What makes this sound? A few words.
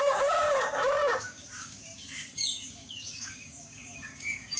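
rooster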